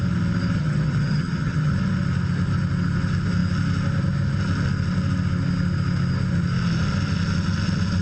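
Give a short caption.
DJI F550 hexacopter's six brushless motors and propellers buzzing steadily, heard up close from the camera on its frame.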